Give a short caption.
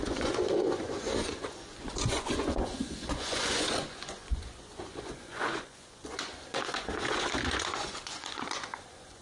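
Cardboard box and plastic wrapping being handled during unpacking: irregular crinkling and rustling, with scattered short clicks and knocks.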